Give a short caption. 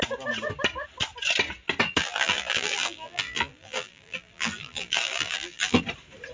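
Metal shovel digging into stony soil, its blade scraping through gravel and clinking repeatedly against rocks.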